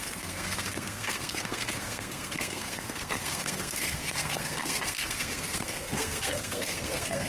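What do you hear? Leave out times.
Nordic skate blades scraping and gliding over snow-dusted ice, a continuous crackling scrape with many small clicks.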